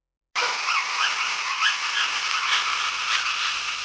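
Repeated short chirping animal calls over a steady hiss, like a recorded nature ambience, starting suddenly about half a second in.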